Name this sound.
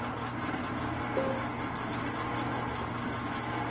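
stand mixer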